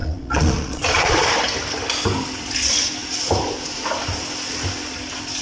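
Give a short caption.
Kitchen tap running steadily into a stainless-steel sink, splashing onto strawberries in a plastic colander as they are rinsed.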